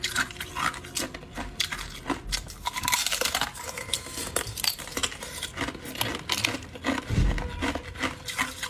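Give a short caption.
Crunching and biting of hard clear ice chunks, with many sharp cracks and clicks.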